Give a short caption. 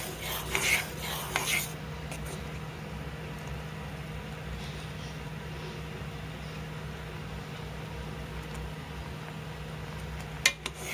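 A spoon stirring orange sauce in a dark nonstick saucepan as it simmers and thickens, scraping and clinking against the pan in bursts.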